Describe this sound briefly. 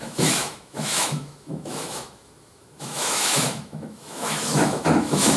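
Fabric and frame of a Hobbi Outdoor folding camping cot rustling in several short bursts as a man shifts his weight and presses on the deck.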